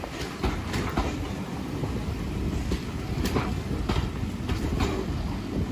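A train of passenger coaches rolling past: a steady low rumble with irregular sharp clicks and knocks from the wheels on the rails.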